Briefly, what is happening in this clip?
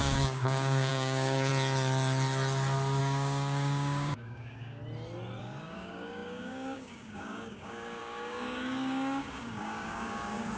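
Hillclimb race car engines at full throttle.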